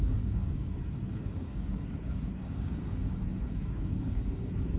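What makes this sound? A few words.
insect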